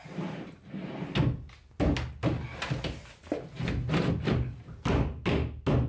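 Wooden wardrobe drawer being worked in and out on metal ball-bearing slide rails, giving a rapid series of knocks, clacks and rattles of the rails and the drawer box, a few a second.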